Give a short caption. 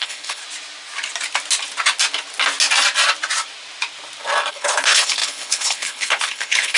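Stiff translucent plastic sheets being handled, flexed and set down on a wooden workbench: irregular clicks, crackles and rustles, over a faint steady hum.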